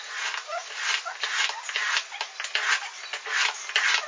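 Utility knife blade scraping along a ruler as it scores a thin aluminium print sheet, in repeated short strokes, two or three a second. The sheet is scored over and over until the border can be snapped off.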